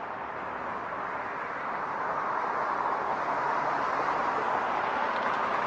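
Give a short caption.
Road traffic on a multi-lane road.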